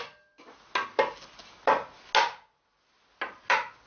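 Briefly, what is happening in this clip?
Hand hammer riveting the ends of a steel barrel hoop on the horn of a bench vise.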